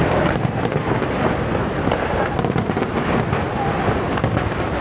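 Aerial fireworks shells bursting in an irregular run of sharp bangs and crackles over a steady rushing background.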